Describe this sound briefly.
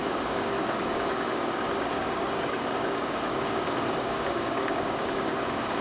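Steady mechanical hum and hiss with a few fixed tones and no separate events. It is background noise on the transfer of a silent film, not the sound of the welding or crane work shown.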